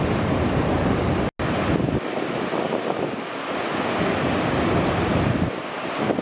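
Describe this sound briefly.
Large ocean waves breaking, a steady roar of surf with wind rumbling on the microphone.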